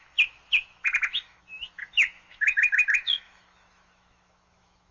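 Bird chirping: a string of short, high chirps, some in quick runs, stopping about three and a half seconds in.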